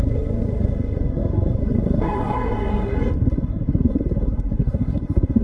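GasGas SM700's single-cylinder engine running through a LeoVince slip-on exhaust while riding, heard from on the bike. About two seconds in, a vehicle horn sounds once for about a second.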